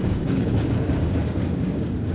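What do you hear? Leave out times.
Cable car running.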